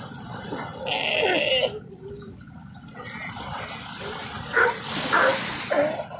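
Small waves washing onto a sandy beach, with Galapagos sea lions calling a few times over the surf.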